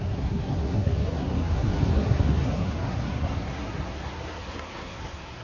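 Ocean surf crashing against rocky shore ledges: a rushing roar of breaking water that swells to a peak about two seconds in, then dies away as it fades out.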